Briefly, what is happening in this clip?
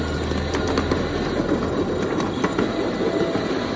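Ride-on miniature railway train rolling along its track, wheels clicking over the rail joints.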